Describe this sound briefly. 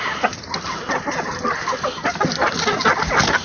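A flock of Black Australorp chickens clucking and calling, many short overlapping calls with scattered sharp clicks.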